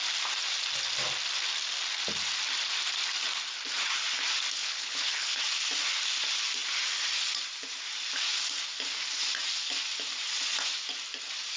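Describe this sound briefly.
Chicken feet and sour bamboo shoots sizzling as they are stir-fried in a metal wok, with a wooden spatula scraping and clicking against the pan.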